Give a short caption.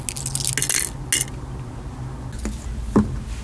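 Pomegranate being picked apart by hand: scattered crackles, scrapes and small snaps as the rind is broken and the seeds are pried loose.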